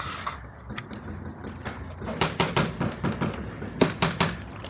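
Paintball gunfire: one sharp pop at the start, then about two seconds in a run of quick pops, about five a second, from a full-auto paintball marker and its paintballs striking the wall.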